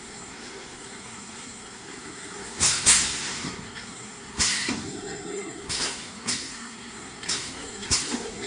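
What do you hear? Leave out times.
Four-nozzle automatic filling machine running over a steady hum and a constant high whine.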